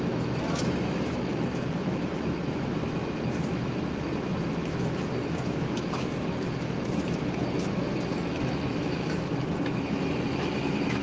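Steady low rumble of an idling vehicle engine, with a few faint clicks over it.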